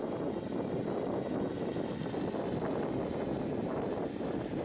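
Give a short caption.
Wind buffeting an outdoor microphone.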